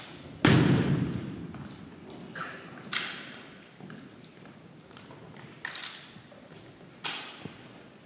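Sharp slaps and thuds of an exhibition rifle drill routine, a drill rifle being tossed, caught and handled, echoing in a gymnasium. The loudest is a heavy thump about half a second in that rings on for about a second; a few lighter strikes follow.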